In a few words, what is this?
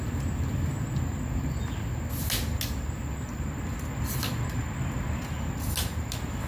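clicks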